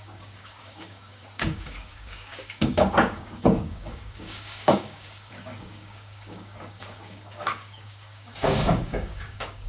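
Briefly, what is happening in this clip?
Scattered knocks and clatter of a power sander and its electric cord being picked up, set down and handled on a wooden plank floor, in loose clusters with pauses between, over a low steady hum.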